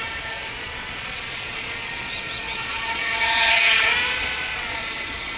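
The two small electric motors and propellers of a Silverlit X-Twin Turbo-Fury RC plane buzzing steadily in flight. The buzz grows louder as the plane passes close about three and a half seconds in, and its pitch drops as it goes by.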